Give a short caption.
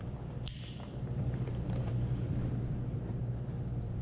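Handling of a motorcycle helmet's plastic face mask as it is being fitted onto the helmet.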